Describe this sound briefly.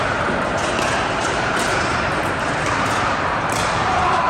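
Steady background noise of a large indoor sports hall, with a few faint sharp taps scattered through it.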